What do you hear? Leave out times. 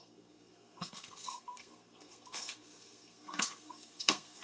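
Kitchen work sounds: a short clatter.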